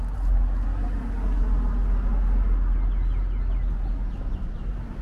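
A motor vehicle passing close by on the street: a low rumble with road noise that swells about half a second in and eases off near the end.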